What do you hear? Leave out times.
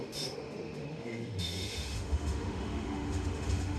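Alstom light rail trams rolling past on street track, with a low rumble of wheels and running gear throughout.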